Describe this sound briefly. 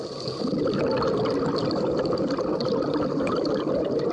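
Scuba diver breathing through a regulator underwater.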